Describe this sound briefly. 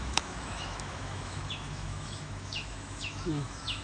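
Small birds chirping.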